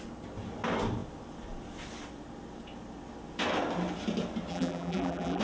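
An enamelware roasting pan with its lid on knocks sharply once against metal about a second in. From a little past halfway it scrapes and rattles on the wire oven rack as it is slid into the oven.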